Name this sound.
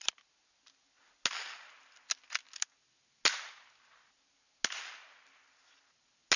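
rifle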